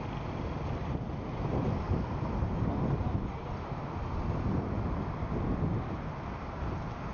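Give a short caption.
Street traffic of cars and motorbikes heard from a moving bicycle, with steady wind rumble on the camera microphone.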